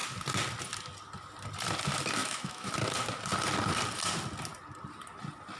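Plastic wrapping crinkling and rustling as it is pulled off a large pot, with sharp crackles, busiest from about one and a half to four seconds in and quieter near the end.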